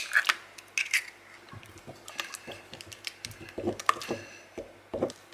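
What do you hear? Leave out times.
Wooden spatula knocking and scraping against a glass mixing bowl as batter is stirred, in a run of quick taps.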